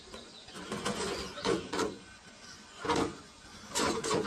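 Traxxas TRX-4 RC crawler climbing over rock: short spurts of electric motor and gearbox whirr, with knocks and scrapes of the tyres and chassis on the stone. There are several separate spurts, with a quick cluster of four near the end.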